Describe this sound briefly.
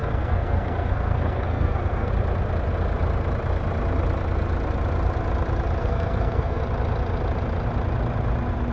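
Engines of several vintage Volvo BM tractors running at low revs as they drive slowly past one after another, a steady, overlapping chugging with a strong low rumble.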